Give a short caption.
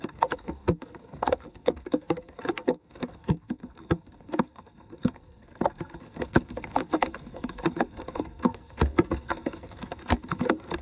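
Floodwater splashing and sloshing over a storm drain grate as leaves and litter are pulled off it by hand, with rain pattering on the water; irregular, uneven splashes throughout.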